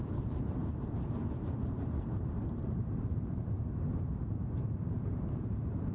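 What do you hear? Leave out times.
Steady low rumble of running noise inside the passenger cabin of an N700 series Shinkansen travelling on the line.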